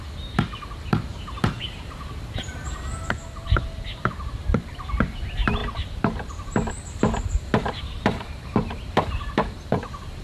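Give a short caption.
A wooden club pounding stakes into soil to hold bamboo edging poles.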